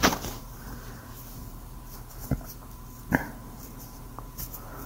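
A faint breath just after the start, swelling for about half a second, then a few faint isolated clicks.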